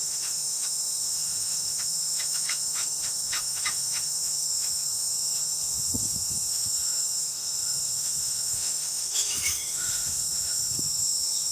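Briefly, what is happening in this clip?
Steady, high-pitched chorus of insects, with scattered metallic clicks and clinks from a hand wrench threading and tightening a nut on a lower control arm bolt.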